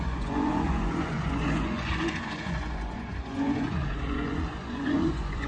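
A car engine revving hard in repeated short rising pulls while its tyres squeal and skid: the car is spinning its wheels.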